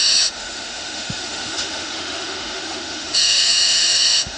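Fire truck engine running steadily, broken by two loud hissing bursts of about a second each, one at the start and one about three and a half seconds in. A couple of faint knocks sound in between.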